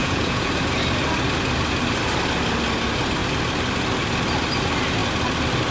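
Diesel engine of heavy piling machinery running steadily, an even mechanical rumble without strikes or load changes.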